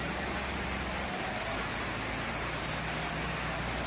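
Steady rush of fast, shallow water pouring over a rocky bed.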